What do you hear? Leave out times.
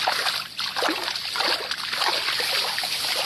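Someone wading through a flooded rice paddy among tall rice plants: irregular sloshing and splashing of water, with rustling of the stalks.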